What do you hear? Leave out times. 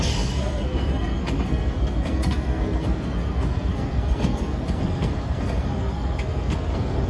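A string of Norfolk Southern diesel locomotives rolling slowly past, their engines running with a steady low rumble. Several short, sharp noises break in over it.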